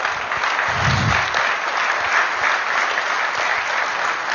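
Congregation applauding steadily, many hands clapping together.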